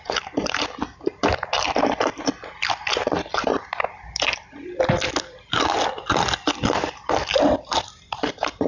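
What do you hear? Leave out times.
Close-miked chewing and biting of chicken necks: wet mouth sounds with many sharp, irregular crackles.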